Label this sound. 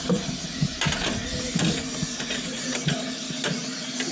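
flame sensor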